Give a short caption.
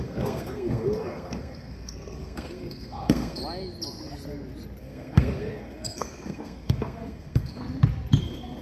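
A basketball bouncing on a hardwood gym floor during play, with the hall's echo.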